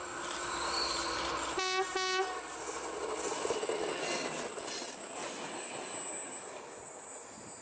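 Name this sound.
freight train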